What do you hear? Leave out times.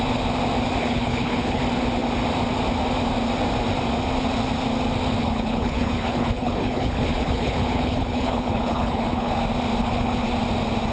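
Electric motors and propellers of an FPV tricopter, heard from the GoPro on board, running in steady forward flight as a loud, even drone whose pitch barely changes.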